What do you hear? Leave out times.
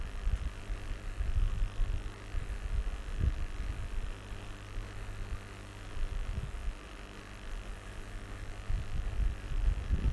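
Steady low hum with irregular low rumbling thumps.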